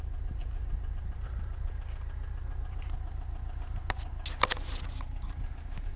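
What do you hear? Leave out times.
Car driving along a road: a steady low engine and road rumble.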